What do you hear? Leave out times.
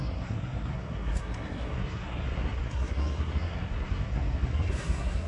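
Wind buffeting the microphone: a steady low rumbling rush with hiss, with a few faint high chirps over it.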